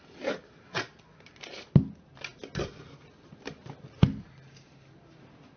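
Old sticky tape being peeled off from around a metal module case, in short crackling rips and clicks, with a couple of sharper knocks from the case being handled. It dies down after about four and a half seconds.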